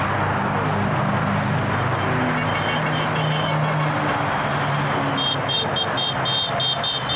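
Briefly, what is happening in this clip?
Motorcycle engine and wind noise at motorway speed.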